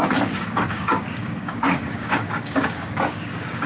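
Irregular light knocks and scrapes, a few a second, from hand work at the top of a boat's transom as the poured transom compound is pushed into place.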